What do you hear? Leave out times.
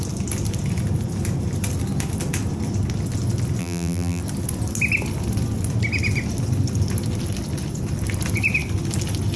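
White domestic ducks pecking and nibbling at a hand-held watermelon slice, their bills making scattered small clicks and taps.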